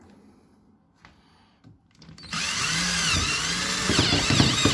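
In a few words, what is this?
power drill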